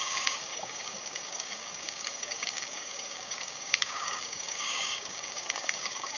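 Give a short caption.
Scuba diver breathing through a regulator underwater.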